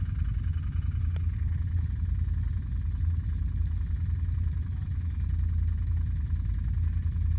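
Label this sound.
ATV engine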